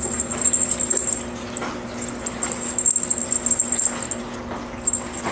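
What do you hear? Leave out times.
Cat teaser toy rattling in quick high bursts as it is waved and batted, over a steady low hum.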